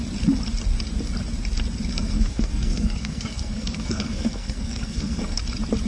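Underwater noise picked up by the camera: a steady low rumble with scattered faint clicks and ticks. The sound cuts off suddenly near the end.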